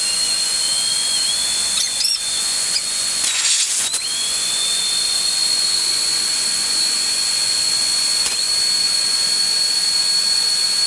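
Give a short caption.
Shop vacuum running in blow mode, pushing air through a hose adapter into an inflatable pontoon's air bladder: a loud, steady rush of air with a high motor whine that slowly rises in pitch.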